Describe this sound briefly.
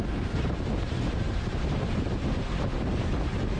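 Steady wind buffeting the microphone on a small boat under way, with water rushing along the hull.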